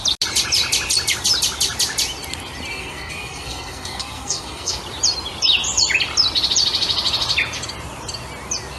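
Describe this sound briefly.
Several songbirds singing in woodland: many short high chirps and rapid trills.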